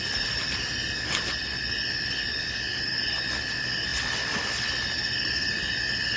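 Steady chirring of night insects, a constant high drone with a low rumble beneath it.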